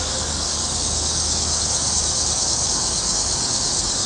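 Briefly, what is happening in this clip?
Insect chorus.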